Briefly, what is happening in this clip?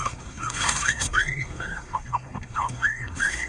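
Newborn puppies squeaking and whimpering while they nurse.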